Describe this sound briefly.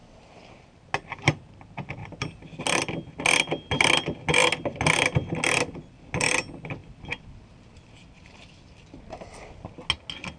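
Ratcheting ring spanner clicking as it tightens a nut onto a stud through the car's floor pan. There are a few scattered clicks.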